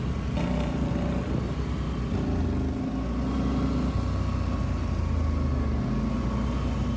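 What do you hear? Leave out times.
ATV engine running under way, heard from the rider's own machine, with the pitch shifting a few times as the throttle changes.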